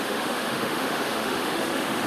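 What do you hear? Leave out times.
Steady even hiss with a faint low hum underneath, with no distinct events.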